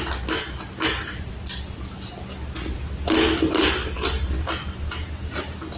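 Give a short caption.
Eating sounds: chewing of raw leunca (black nightshade) berries and rice.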